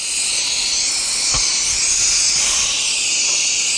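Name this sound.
spray paint can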